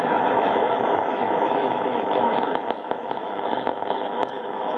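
Shortwave AM reception of the IRRS NEXUS IBA broadcast on 9640 kHz through a receiver's narrow filter: a steady, muffled rush of static with the station's audio buried in it. The signal fades a little from about three seconds in, with a few static clicks.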